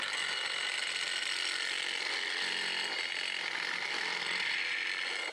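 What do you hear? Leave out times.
Cordless drill boring a hole through a metal tube.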